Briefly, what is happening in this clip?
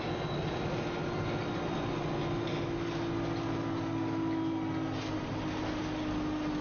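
Alexander Dennis Enviro 200 single-deck bus heard from inside the saloon while under way: a steady diesel engine note with a loud, high-pitched turbo whine.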